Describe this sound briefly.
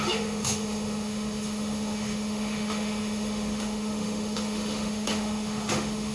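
A few knocks and clinks of a metal food can and kitchenware being handled.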